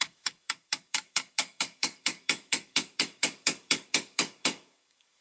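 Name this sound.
hammer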